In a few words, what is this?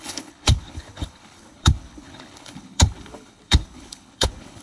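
knocking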